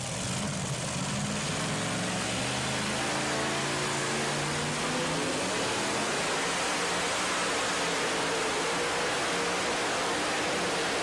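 Modified pulling tractor's engine winding up about half a second in and then running flat out through a pull, loud and steady, echoing in the arena.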